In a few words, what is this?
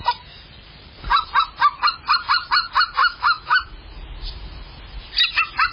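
honking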